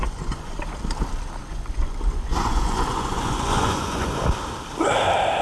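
Paramotor trike rolling out on grass with wind buffeting the microphone, then a louder stretch of rustling as the paraglider wing's fabric comes down onto the ground, with a single sharp thump late on.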